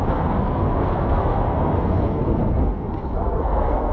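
Strong wind blowing across the camera's microphone: a loud, steady rumble with no distinct events.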